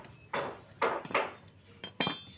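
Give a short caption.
Sharp metal clanks from a socket wrench undoing the ground bolt under a Honda Vario 125 scooter's floor deck.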